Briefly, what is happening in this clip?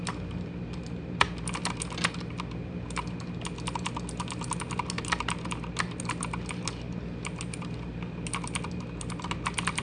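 Keys of a Motospeed CK61 mechanical keyboard being pressed and released in quick, irregular runs, clacking close to the microphone.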